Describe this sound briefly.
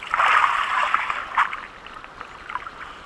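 Wire-mesh fish keep basket full of caught fish being dunked and swished in pond water to rinse them, in four bouts of splashing and sloshing with short quiet gaps between.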